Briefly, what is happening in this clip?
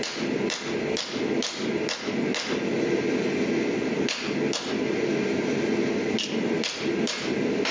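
Hand hammer striking a small copper habaki blank on a steel anvil.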